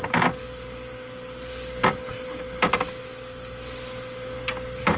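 Chicken eggs being set into a plastic incubator tray: light knocks of eggshell and fingers against the plastic, a quick cluster at the start, then single knocks about 2, 3 and 5 seconds in. Under them the incubator's fan hums steadily.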